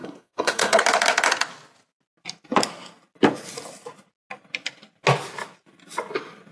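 Hard plastic clicks and clacks from a Hello Kitty toy refrigerator being handled. A quick rattle of clicks comes about half a second in, then separate clicks and knocks as its double doors are pulled open.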